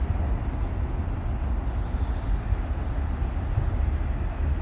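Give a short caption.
Autorack freight cars rolling away, a low rumble of wheels on rail that fades steadily as the train recedes.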